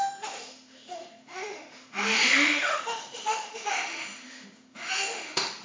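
A baby laughing in repeated bursts, with babbling, in short bursts separated by brief pauses and a quick run of laugh pulses near the end.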